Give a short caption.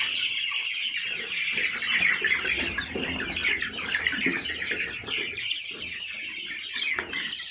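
A large flock of 27-day-old Sonali chicks peeping and cheeping without a break, many high calls overlapping into one dense chorus.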